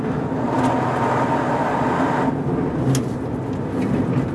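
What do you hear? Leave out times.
Toyota GR Yaris rally car's turbocharged 1.6-litre three-cylinder engine heard from inside the cabin, pulling hard through the gears and repeatedly dropping off throttle for braking and shifts before picking up again.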